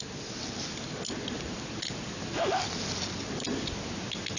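Scattered small clicks and taps of a metal scope-rail mount and flashlight being fitted and tightened by hand, with a quick run of clicks near the end.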